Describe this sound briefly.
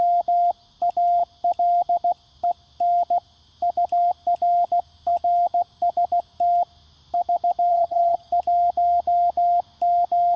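Morse code sidetone from a QCX-mini CW transceiver: a loud single-pitch tone keyed in dots and dashes at about 16 words per minute as the operator transmits his reply, 'RR VK3ARH DE VK2TER/P', with short pauses between groups. A faint steady hiss sits underneath.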